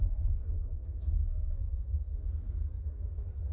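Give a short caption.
Deep, continuous bass rumble from a movie soundtrack played through the room's SVS PB-3000 subwoofers.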